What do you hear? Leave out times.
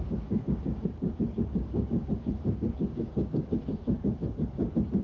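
Great Central Railway 'Director' class two-cylinder 4-4-0 steam locomotive hauling a train of coaches.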